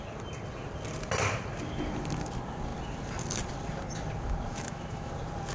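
Grass being plucked and torn up by hand: quiet rustling with a few short snaps, and one brief louder sound about one and a half seconds in.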